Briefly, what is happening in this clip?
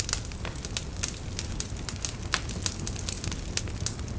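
Wood fire crackling: irregular sharp pops and snaps, a few louder than the rest, over a steady low rumble of burning.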